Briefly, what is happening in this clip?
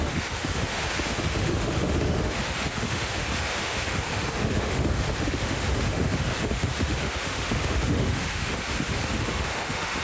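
Steady rain falling.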